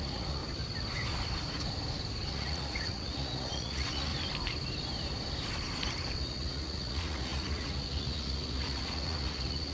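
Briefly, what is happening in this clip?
Steady high-pitched insect drone over a constant low rumble, with a few faint short chirps.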